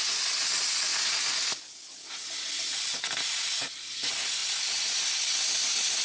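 Handheld air plasma cutter cutting through the steel brackets of an air compressor tank: a loud, steady hiss that stops briefly about one and a half seconds in and again about three and a half seconds in, then carries on.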